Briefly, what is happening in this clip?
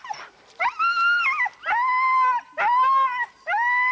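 Siberian huskies howling and yelping in a rapid series of high, rising-and-falling calls.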